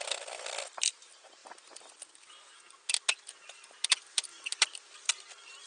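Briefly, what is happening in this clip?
Hand file rasping on steel clamped in a bench vise, in several bouts of strokes, with small metal clicks and knocks between the bouts as the part is handled in the vise.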